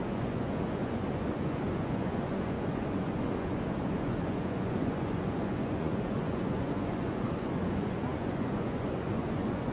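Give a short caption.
Steady pink noise, an even hiss that never changes in level, serving as the masking track of a subliminal recording.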